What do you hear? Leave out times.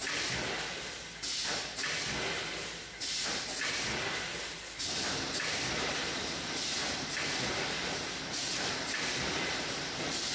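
Automatic snack pouch packing machine, with a multihead weigher, running steadily.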